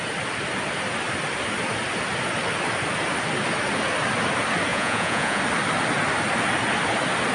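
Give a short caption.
Mountain stream cascading over rocks.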